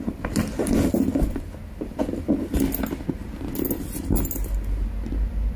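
Louis Vuitton NéoNoé monogram canvas bucket bag being handled and pulled open: soft rustling of the canvas and leather straps with scattered light clicks and clinks from its metal hardware, and one sharper click about four seconds in.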